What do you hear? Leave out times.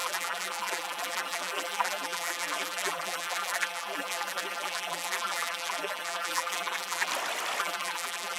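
River water flowing in a steady rush, with many small splashes flecked through it.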